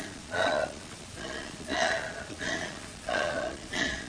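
A woman's faint, quick breaths, puffed out in a steady rhythm about once every two-thirds of a second as she does bicycle crunches, breathing hard from the exertion.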